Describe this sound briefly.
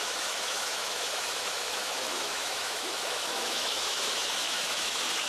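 Running water rushing steadily.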